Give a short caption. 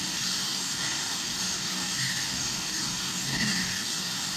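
Rear-wheel bicycle trainer humming steadily as its roller and resistance unit spin under hard pedaling.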